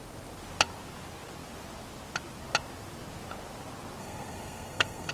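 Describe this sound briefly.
About half a dozen short, sharp clicks at uneven intervals, two of them in quick pairs, over a steady low background hiss.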